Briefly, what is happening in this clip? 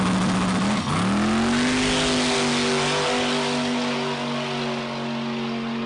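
1000 hp Corvette drag car launching at full throttle.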